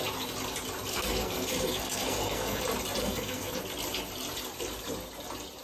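Bathtub filling from a handheld shower hose: a steady rush of water pouring into the tub, dissolving coloured bath salt, fading out near the end.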